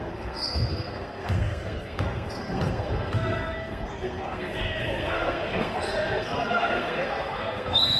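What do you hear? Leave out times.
A basketball bouncing on a hardwood gym floor, several thumps, with short sneaker squeaks and voices echoing in the gym.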